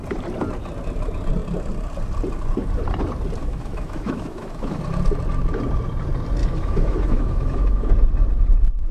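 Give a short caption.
Wind buffeting the microphone and water slapping the hull of a small open fishing boat at sea, with scattered knocks on the boat.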